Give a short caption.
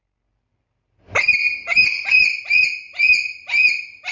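Black-capped lory giving high whistled calls.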